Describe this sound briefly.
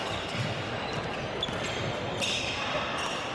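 Badminton doubles rally on a gym court: rackets striking the shuttlecock in sharp cracks and court shoes squeaking on the floor. The sound echoes through a large hall.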